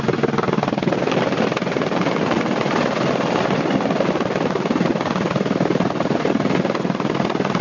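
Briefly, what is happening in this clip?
Helicopter engine and rotor noise heard from on board, loud and steady, as the helicopter comes down to land.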